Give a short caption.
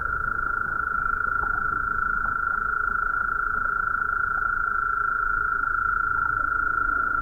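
A faint, steady high-pitched tone held without a break, over a low background rumble.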